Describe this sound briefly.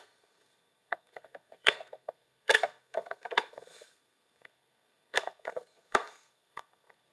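Plastic toy tow truck being handled by hand.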